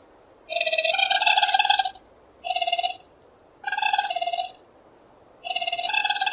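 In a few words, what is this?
raccoon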